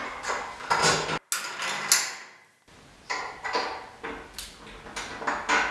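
Knocks and clatter of a bed's black end panel being handled and fitted against its metal frame, in a few short spells of irregular knocks that start and stop abruptly.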